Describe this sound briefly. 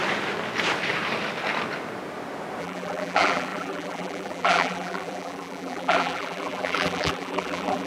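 Soft handling noises from painting at an easel.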